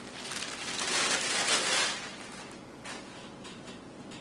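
Hands lifting the lid of a 16-inch MacBook Pro laptop: a soft rustling swell that lasts about a second and a half, then a few light clicks.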